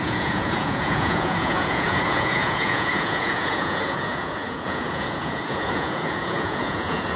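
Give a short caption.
Indian Railways diesel-hauled passenger train running past close by along a platform: a loud, steady rumble and rattle of wheels and coaches, with a thin high squeal from the wheels running through it.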